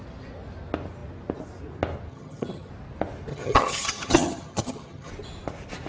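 Hard-soled footsteps at a steady walking pace on a café floor, with a short clatter of crockery and cutlery about halfway through.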